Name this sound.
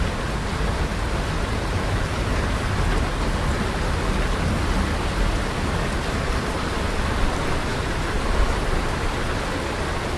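thunderstorm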